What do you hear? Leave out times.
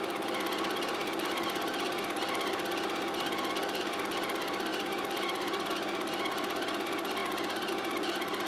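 Film projector running: a steady fast clatter from the film-advance mechanism over a constant motor hum.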